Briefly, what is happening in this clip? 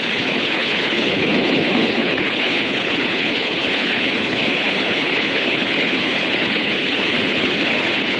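Steady hiss of gas rushing into an air mattress, starting suddenly and running on without a break as the mattress swells.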